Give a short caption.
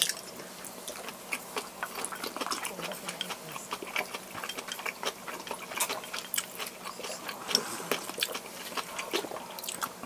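A person chewing food close to the microphone: irregular small wet clicks and smacks from the mouth, with no words.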